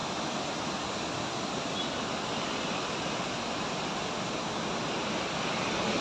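Beas River rushing over rocky rapids: a steady, full rush of white water that grows a little louder near the end.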